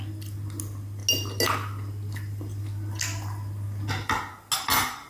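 A metal fork clinking and scraping against a glass bowl, a handful of separate clinks, with quiet chewing of food.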